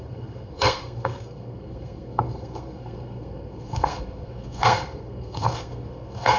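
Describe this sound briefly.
Chef's knife cutting a red onion on a bamboo cutting board.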